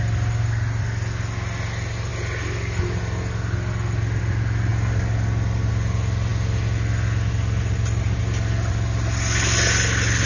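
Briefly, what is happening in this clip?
1969 Dodge A100 van's 318 V8 idling steadily as it warms up after a cold start.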